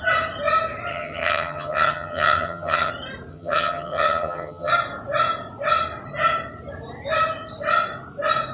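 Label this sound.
chicken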